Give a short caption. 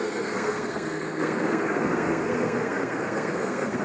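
Go-kart motor running hard, heard from the driver's seat, its pitch climbing and falling as it accelerates and slows through the corners.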